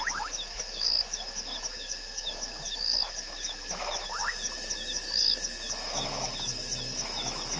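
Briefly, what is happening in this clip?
Night chorus of insects: a steady high, fast-pulsing trill.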